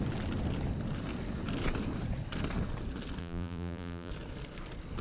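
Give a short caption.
Downhill mountain bike descending a rough, rocky trail: tyres grinding over stones and the bike rattling with constant small knocks and clicks, under steady wind buffeting on the camera microphone.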